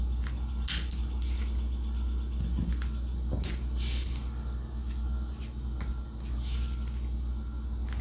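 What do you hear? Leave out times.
Diamond painting: plastic resin drills clicking and rattling in a plastic drill tray and the drill pen tapping them onto the canvas, in scattered small clicks.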